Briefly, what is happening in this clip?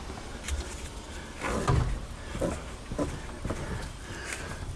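Handling noises as an orange kayak tie-down strap is pulled tight from a ladder: two sharp knocks.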